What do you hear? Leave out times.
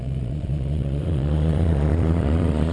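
Turbocharged 2007 Mustang V6 idling steadily with other cars driving slowly past.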